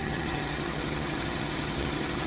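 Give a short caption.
Pneumatic frame assembly clamp's air system running.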